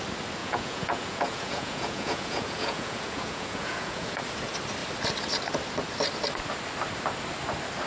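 A broad wood chisel pushed by hand, paring and scraping the end of a timber beam: irregular short scrapes and small clicks, busiest a little past halfway.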